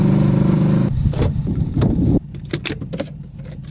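A Polaris Scrambler 850 ATV engine running steadily at speed. It cuts off abruptly about two and a half seconds in, giving way to quieter light clicks and rattles as a car's dashboard compartment is opened and a paper licence is handled.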